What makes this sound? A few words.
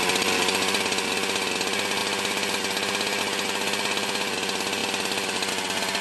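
chainsaw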